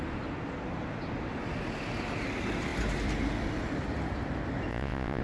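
Steady outdoor street background noise, an even hiss and rumble like distant traffic.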